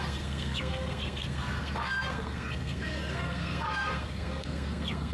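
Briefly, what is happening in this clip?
Mother duck and her ducklings calling.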